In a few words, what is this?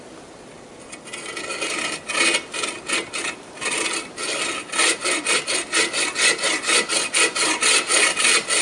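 hand saw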